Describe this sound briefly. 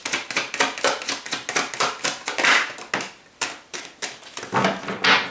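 Deck of tarot cards shuffled by hand: a quick, uneven run of light card clicks and flicks.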